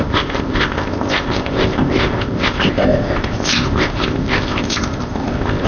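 Close-miked chewing of a mouthful of homemade burger with raw sliced onion: irregular wet crunches and mouth clicks, several a second.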